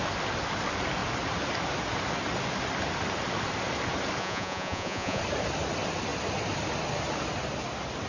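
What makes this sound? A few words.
creek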